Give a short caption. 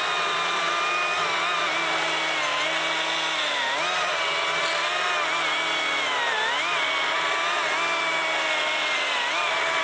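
Stihl battery-powered electric chainsaw cutting through a log.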